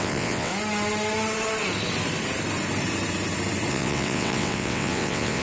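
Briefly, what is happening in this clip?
Small drag-race motorcycle engines revving, the pitch rising and falling again and again. After a sudden cut, an engine holds a steady high note.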